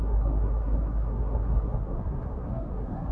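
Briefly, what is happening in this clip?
Steady engine and road rumble heard inside the cab of a Scania R450 truck on the move, its 13-litre straight-six under way.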